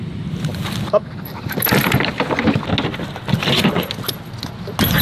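Metal gear jingling and clinking as a handler and a working dog run together, starting about two seconds in and fading out before the end.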